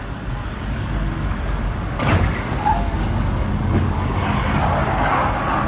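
Street traffic, cars running and rolling past, with the rushing noise swelling as a car passes close near the end. A single sharp knock about one and a half seconds in.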